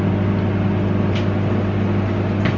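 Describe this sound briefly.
A steady electric hum from a running kitchen appliance runs throughout. Over it come knife and handling knocks on a wooden chopping board.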